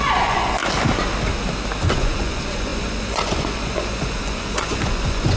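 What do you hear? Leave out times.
Badminton racket strings striking a feather shuttlecock in a rally.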